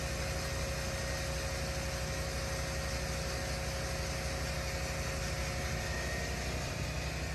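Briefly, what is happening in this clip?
Farm tractor's diesel engine running steadily at constant speed: a low, even drone with a faint steady whine above it.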